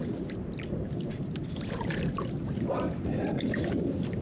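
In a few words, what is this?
wading water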